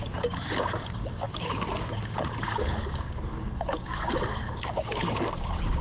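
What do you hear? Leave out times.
Kayak paddle strokes on a river, water splashing and dripping off the paddle blades over a steady low rumble of wind on the microphone.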